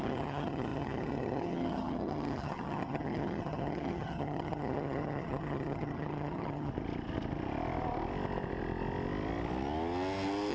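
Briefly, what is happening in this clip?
Trials motorcycle engine heard close up from the handlebars while being ridden. Its pitch rises and falls again and again as the throttle is opened and closed.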